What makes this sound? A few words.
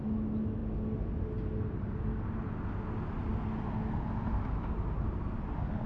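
bicycle ride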